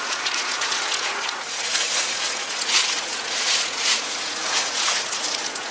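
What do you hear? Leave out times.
Hotteok frying in oil on a flat griddle: a steady sizzle that swells louder now and then.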